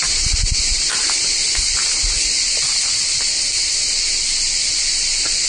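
Steady high-pitched insect chorus, with a few low thumps from camera handling or footsteps about half a second in.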